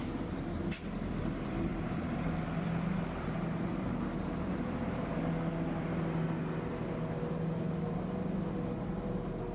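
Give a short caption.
Irish Rail 22000 Class diesel multiple unit running into the station, its underfloor diesel engines droning steadily.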